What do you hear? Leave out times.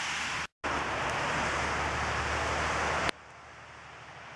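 Storm wind gusting across the microphone with rain, a loud steady rush of noise.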